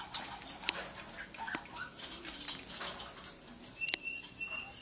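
Caged white-rumped shama giving scattered sharp clicks and soft short chirps. About four seconds in comes a thin high note repeated in quick short pulses.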